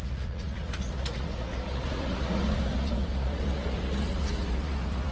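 Steady low hum of an idling motor-vehicle engine, growing a little louder about two seconds in, with a few faint clicks over it.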